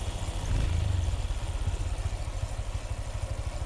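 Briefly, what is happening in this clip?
Honda CB200X single-cylinder engine's exhaust under way on the road, a low thrum that eases and picks up again several times as the throttle changes.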